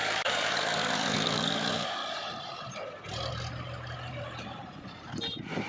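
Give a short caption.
Diesel engine of a JCB 3DX backhoe loader running as it loads mud. The engine note changes abruptly a few times.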